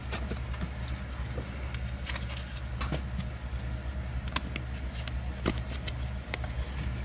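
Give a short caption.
Trading cards being handled by hand: light, scattered rustles, scrapes and small clicks over a steady low hum.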